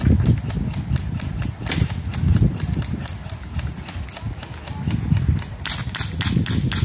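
Guns firing rapid strings of sharp pops, several a second, coming thicker for the last couple of seconds, over a low rumble.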